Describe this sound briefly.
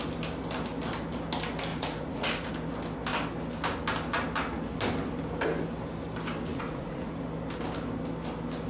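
Vinyl wrap film crackling and ticking in irregular sharp clicks as it is handled and pressed around the edge of a refrigerator door, over a steady low hum.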